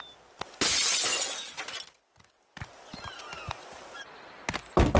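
Glass shattering about a second in, fading over about a second: the picture tube of an old television and the glass window of a stove door breaking. A heavy thump near the end.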